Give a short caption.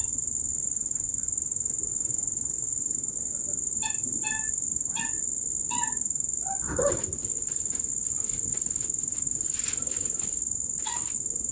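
Steady high-pitched drone of crickets throughout.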